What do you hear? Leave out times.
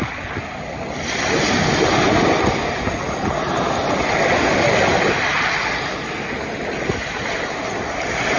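Ocean surf: waves breaking and washing in.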